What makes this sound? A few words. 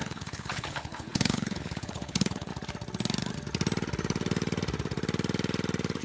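motorcycle engine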